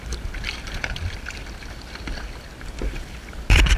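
Choppy sea water lapping and splashing against a sea kayak's hull, with a steady low rumble of wind on the microphone. A loud sudden knock with a splash comes near the end.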